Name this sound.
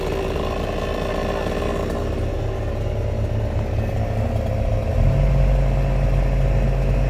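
chainsaw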